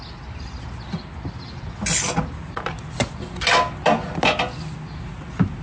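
Sharp clicks and knocks of hand work on a fog light and its mount under a car's front bumper, with a screwdriver being handled, over a low steady hum. There is a short scraping rush about two seconds in, and the loudest click comes about four seconds in.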